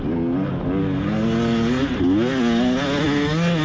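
Off-road race vehicle engine running hard, its pitch rising and falling every second or so as the throttle is worked.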